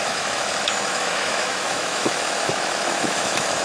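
Heavy diesel machinery engine idling steadily, with one sharp knock about a second in.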